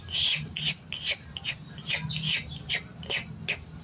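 Short scratchy rustles, about two or three a second, as a wire scalp massager is worked up and down over the hair close to the microphone.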